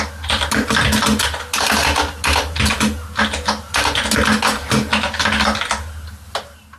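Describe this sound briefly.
Typing on a computer keyboard.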